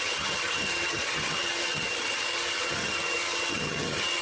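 Electric food mixer running steadily on its lowest speed, mixing cake batter: a constant motor whir with a high whine.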